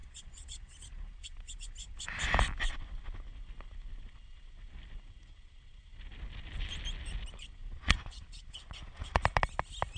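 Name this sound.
squeaks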